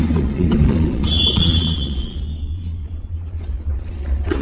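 Indoor volleyball play in a sports hall: a few echoing thuds of the ball in the first second or so, and a brief high squeak about a second in.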